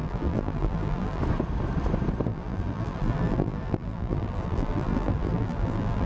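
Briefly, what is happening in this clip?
Motor trike riding at road speed: its engine running steadily under heavy wind noise on the microphone.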